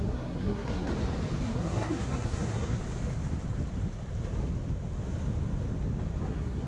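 Steady surf washing against jetty rocks, mixed with wind buffeting the camera microphone.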